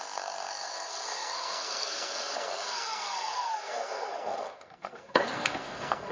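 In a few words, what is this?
miter saw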